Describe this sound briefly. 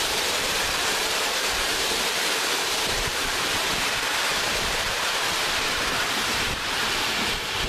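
Freight train of hopper wagons passing close by.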